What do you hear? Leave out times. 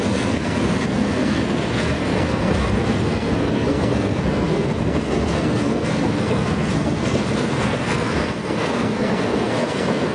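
Freight cars of a long freight train rolling past close by, a steady loud rumble with wheels clattering over the rail joints.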